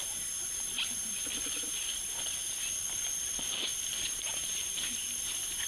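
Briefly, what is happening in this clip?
Steady high-pitched drone of rainforest insects, with scattered sharp snaps and rustles of leaves and stems as gorillas move and play in the undergrowth.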